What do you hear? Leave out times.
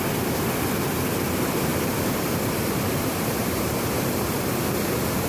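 Waterfall.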